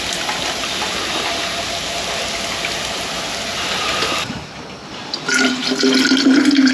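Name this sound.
frying pan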